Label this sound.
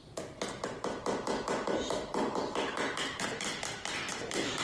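tapping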